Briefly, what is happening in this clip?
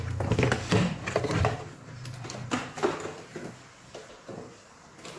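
A few light clicks and knocks of handling on a workbench.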